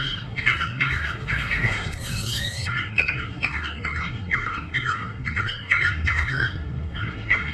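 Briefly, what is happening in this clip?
Parrot chattering and squawking in rapid runs of short calls, broken by brief pauses.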